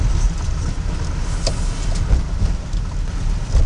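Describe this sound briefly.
Volkswagen Syncro driving along, heard from inside the cabin: a steady low engine and road rumble, with scattered light rattles and knocks.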